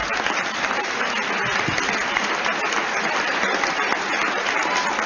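Large audience applauding steadily, a dense, unbroken clapping that closes a performance.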